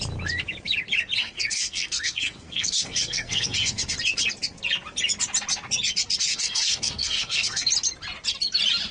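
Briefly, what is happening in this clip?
A flock of small aviary finches, zebra finches and canaries among them, chirping at once: a dense, unbroken chatter of short, high-pitched calls.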